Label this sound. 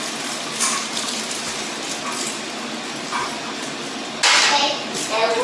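household objects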